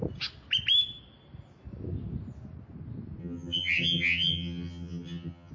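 Sooty-headed bulbul (kutilang) calling: two bursts of quick rising whistled notes, each ending in a held high whistle, one near the start and one a little past the middle, over a low steady background hiss.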